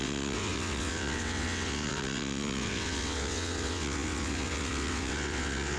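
Can-Am ATV engine running under throttle while the quad churns through deep mud, its revs rising and falling twice in the first few seconds, then holding fairly steady.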